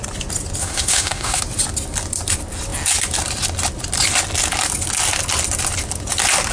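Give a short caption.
Foil wrapper of a Panini Chronicles trading-card pack being torn open and crinkled by hand, in irregular crackles.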